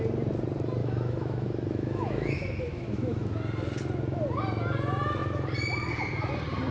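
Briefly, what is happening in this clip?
Indistinct voices over a steady low engine hum.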